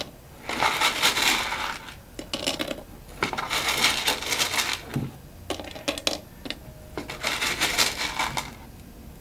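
Small broken pieces of clear glass clinking as they are picked up by hand and dropped into a ceramic bisque tile mold, in three bursts of rapid little clicks.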